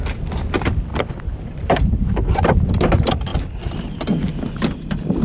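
Wind rumbling on the microphone, with a string of irregular sharp clicks and crunches from boots and gear on the chipped ice around an ice-fishing hole.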